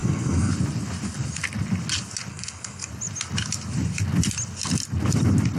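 Metal shock-corded tent pole sections clicking and clinking as the pole is pulled out and folded up, many sharp clicks from about one and a half seconds in. They sound over a steady low rumble.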